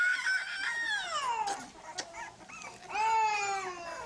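Pit bull puppy whining in two long, high-pitched cries. The first holds its pitch, then slides down; the second starts about three seconds in and falls slowly in pitch.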